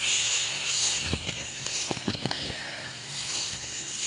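Hand-pump pressure sprayer spraying water in a steady hiss, with a few faint clicks in the middle.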